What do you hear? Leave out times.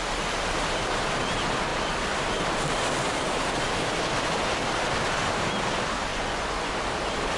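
Ocean waves.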